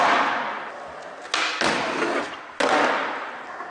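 Skateboard hitting a concrete floor: sharp clacks of landings and tail pops, four in all (one right at the start, two close together about one and a half seconds in, one near three seconds), each followed by a fading rush of wheels rolling on concrete.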